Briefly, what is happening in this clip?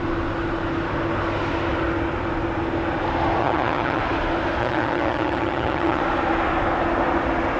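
Twin GE90 jet engines of an Air France Boeing 777-200ER on landing approach.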